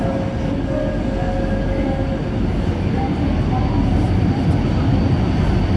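A train approaching the platform, its rumble growing louder toward the end, with a thin steady high whine coming in about halfway through.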